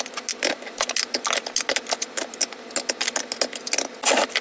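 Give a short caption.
Packaging and small items being handled during an unboxing: crinkling and tearing of wrapping with many light clicks and taps as pieces are picked up and set down.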